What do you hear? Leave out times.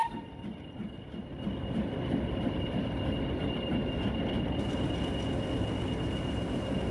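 Steam locomotive working a train, its exhaust chuffing in a regular beat that grows louder as it comes near.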